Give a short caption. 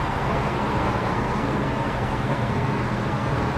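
Steady street ambience of idling vehicles: a low engine hum under an even hiss, with no distinct events.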